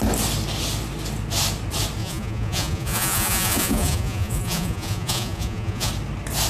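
Hands pressing a chicken fillet into dry breadcrumbs in a stainless steel bowl: irregular crumbly rustling and rubbing, with two soft knocks, one just after the start and one about four seconds in.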